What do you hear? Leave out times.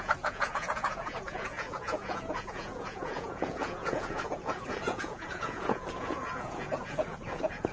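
A flock of domestic chickens in a pen.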